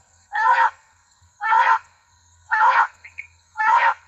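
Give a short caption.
Battery-powered quail caller playing recorded quail calls through horn loudspeakers.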